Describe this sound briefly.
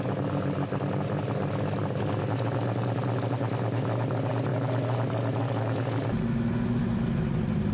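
Superstock pulling tractor's diesel engine running loud, mostly steady with a few short revs that rise in pitch, cut together from several shots.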